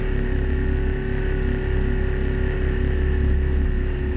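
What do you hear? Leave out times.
Align T-Rex 550 electric RC helicopter heard from a camera mounted on the airframe: the steady whine of its motor and drive gears over a heavy rotor rumble and wind rush.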